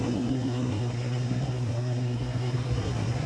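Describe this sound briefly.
Homebuilt quadcopter's electric motors and propellers buzzing steadily, picked up by the camera on board.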